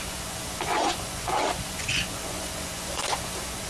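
Hands scraping and rubbing at a sealed trading-card box as it is opened: a few short scrapes, then a sharp snap a little over three seconds in.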